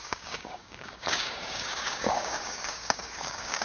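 Strawberry plants rustling as the berries are picked by hand, with a few sharp clicks and small snaps scattered through.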